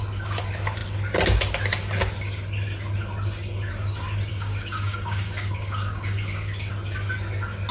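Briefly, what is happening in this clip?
Water bubbling and dripping over a steady low hum, with a few sharp clinks of kitchenware.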